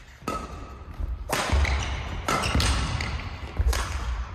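Badminton singles rally: rackets smacking the shuttlecock roughly once a second, with heavy footsteps thudding on the wooden court floor.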